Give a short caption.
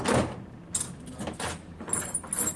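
Small steel parts of a Bosch GBH 5-40DCE rotary hammer's front end clinking and rattling as the retaining rings and sleeves on the tool-holder barrel are handled by hand.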